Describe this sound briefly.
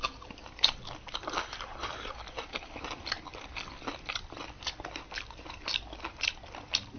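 Close-miked eating: a person biting and chewing chicken curry and raw green chilli, with many sharp crunches and clicks following one another.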